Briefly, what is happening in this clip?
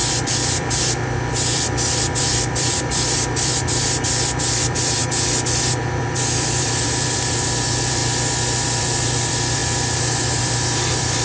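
Airbrush spraying paint onto a small diecast truck cab: a steady hiss that stops and starts over and over with the trigger, with a couple of longer pauses.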